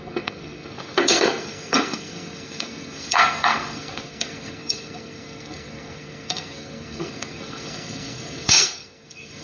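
Metal tools clinking and clanking on a motorcycle frame as a socket wrench with an extension is fitted to the upper mounting nut of a rear monoshock. It is a handful of scattered clanks, with the sharpest and loudest about eight and a half seconds in, over a faint steady hum.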